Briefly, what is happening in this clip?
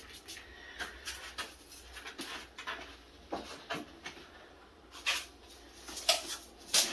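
Potting soil being scooped and scraped by hand in a plastic tub and pressed into plastic seed-starting cell trays: faint, scattered short rustles and scrapes.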